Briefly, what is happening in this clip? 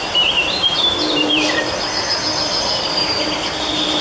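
Birdsong.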